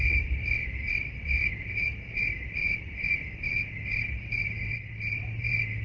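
Cricket chirping in an even rhythm, about two high chirps a second, over a faint steady low hum.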